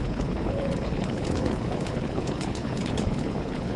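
A steady hiss of outdoor ambience with faint, scattered crackles and ticks.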